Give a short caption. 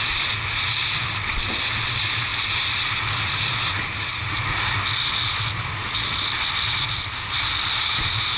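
Wind and rushing water picked up by a camera on a windsurfing rig sailing fast over choppy sea: a steady low rumble and hiss that swell and ease in gusts, with a few sharp knocks as the board hits the chop.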